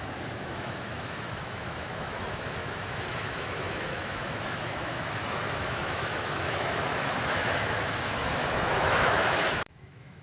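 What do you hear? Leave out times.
F-4EJ Kai Phantom II's twin J79 turbojets running as the fighter rolls along the runway, a loud jet rush that grows steadily louder as it draws close.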